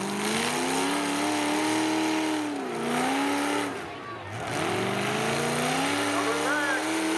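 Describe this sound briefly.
Demolition derby car engines revving hard and dropping back again and again.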